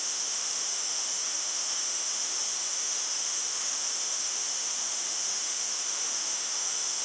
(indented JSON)
{
  "title": "Bolulla, Espagne - Bolulla - Espagne - Font dels Xoros - Cigales",
  "date": "2022-07-12 16:30:00",
  "description": "Bolulla - Espagne\nFont dels Xoros\nCigales\nZOOM F3 + AKG C 451B",
  "latitude": "38.68",
  "longitude": "-0.11",
  "altitude": "235",
  "timezone": "Europe/Madrid"
}